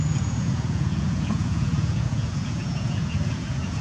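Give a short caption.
Steady low rumble of background noise, even throughout.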